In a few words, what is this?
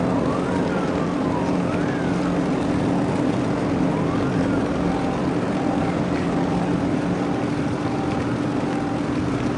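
port machinery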